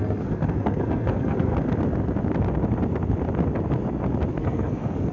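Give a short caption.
Wind buffeting the microphone of a moving Yamaha Aerox scooter, with the scooter's engine and belt drive running underneath under load on a climb.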